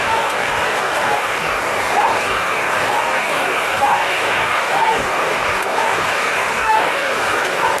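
Radio recording picked up from Sputnik 2: a steady hiss of static with faint pulses about once a second, which those who recorded it believed to be the heartbeat of the dog on board.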